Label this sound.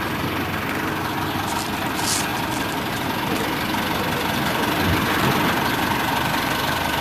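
construction machine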